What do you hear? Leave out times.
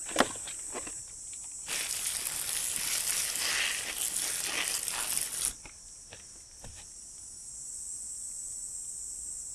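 Hands rustling through dry leaf litter and clicking small stones together on a forest floor.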